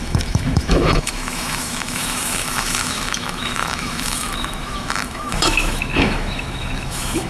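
Ground coffee tapped out of a grinder's catch cup into a paper filter: a quick run of light taps ending in a louder knock about half a second in. Then a thin stream of hot water pours quietly from a kettle onto the grounds, with a short metallic clink a little before the end.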